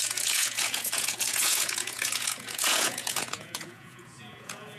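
Foil wrapper of a Panini Prizm Racing trading-card pack being torn open and crinkled in the hands: a run of crackles and rips, the loudest about a second and three seconds in, dying away after about four seconds.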